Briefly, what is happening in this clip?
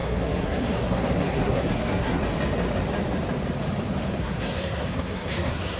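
Freight cars of a passing CN freight train rolling by: a steady rumble of steel wheels on the rails, with short high squeals and clicks now and then.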